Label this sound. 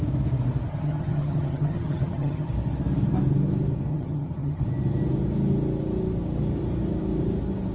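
vehicle engine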